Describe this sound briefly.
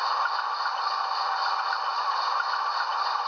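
LokSound DCC sound decoder in a model VIA Rail P42 locomotive, playing a diesel engine idling steadily through a small speaker. It comes out thin, with no deep bass.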